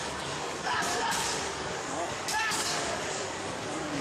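Boxing gloves striking a trainer's pads during pad work: sharp smacks in quick pairs, one pair about a second in and another about two and a half seconds in.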